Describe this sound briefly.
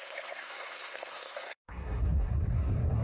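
A mountain stream running with a steady, quiet rush of water.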